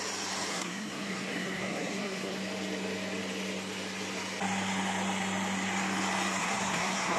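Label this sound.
electric motor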